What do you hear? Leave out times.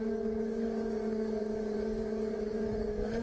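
Steadidrone multirotor drone's electric motors and propellers humming steadily at a constant pitch, heard close from the camera carried on the drone.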